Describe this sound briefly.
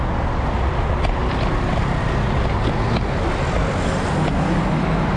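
Steady city street traffic noise, dense and even with a strong low rumble.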